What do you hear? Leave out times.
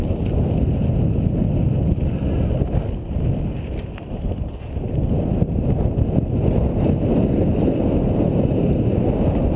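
Wind buffeting a helmet-mounted camera's microphone while a Specialized Big Hit downhill mountain bike runs fast down a dirt trail, mixed with tyre and rattle noise from the bike.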